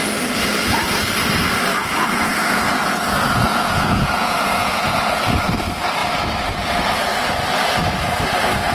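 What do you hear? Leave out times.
Large radio-controlled scale model helicopter running and flying, a steady mechanical whine over rotor noise.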